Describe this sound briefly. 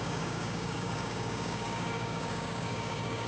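New Holland farm tractor's diesel engine running steadily as the tractor drives through a flooded swamp, heard from the driver's seat.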